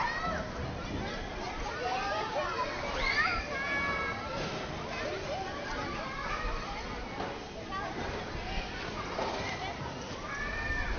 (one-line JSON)
{"title": "Jardin du Luxembourg", "date": "2010-07-29 17:15:00", "description": "Terrain de jeux, playground", "latitude": "48.85", "longitude": "2.33", "altitude": "45", "timezone": "Europe/Paris"}